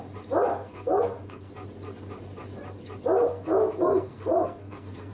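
A dog barking in short single barks: three in quick succession, a pause of about two seconds, then four more.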